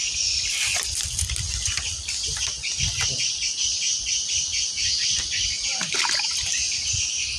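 Steady high-pitched chirring of insects, with a low rumble and a few scattered sharp clicks.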